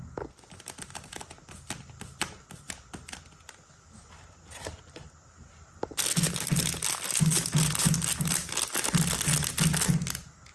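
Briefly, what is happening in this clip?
Paper and plastic crinkling and rustling as handmade paper craft items are handled and packed into a box of shredded paper filler.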